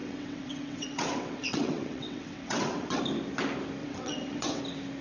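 Badminton rally: a string of sharp racket hits on the shuttlecock, about eight in five seconds, some coming quickly one after another, over a steady low hum.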